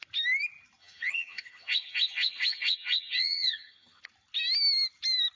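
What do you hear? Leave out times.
Male greater green leafbird (cucak ijo) singing loudly.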